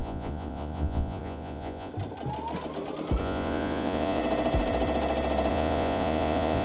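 Brother Innov-is A80 sewing machine stitching a straight seam through cotton, its needle clattering rapidly. About two and a half seconds in, the motor whine rises as the speed is pushed up to its top speed of 860 stitches per minute, then runs steady and louder until it cuts off near the end.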